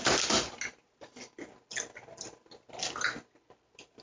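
A person chewing a bite of an M&M's candy bar: a few loud, sharp crunches in the first half second, then quieter, scattered chewing sounds.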